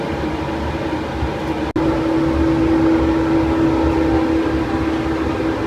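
Steady machine hum with one held tone over a noise bed, like a fan or ventilation unit. It breaks off for an instant about one and a half seconds in, then carries on slightly louder.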